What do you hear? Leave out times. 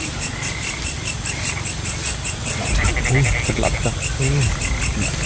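Night chorus at a pond: insects chirping in an even, rapid pulse throughout.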